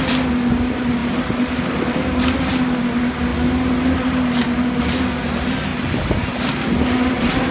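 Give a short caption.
Construction machinery on a concrete slab pour running with a steady hum, with scattered clicks and knocks.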